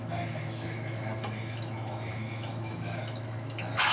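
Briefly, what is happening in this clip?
An egg frying in oil in a small frying pan, sizzling and crackling.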